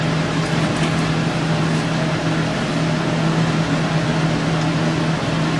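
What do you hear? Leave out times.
Steady machine hum with one strong low tone, like a small fan or room ventilation running.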